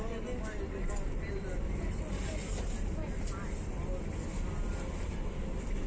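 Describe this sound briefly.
Intercity coach running on the highway, heard from inside the cab: a steady low engine and road rumble.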